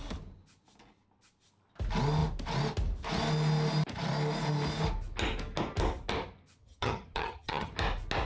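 Cordless impact driver running in bursts of a second or so, backing screws out of a pocket door's trim. After it comes a quick run of sharp knocks and taps.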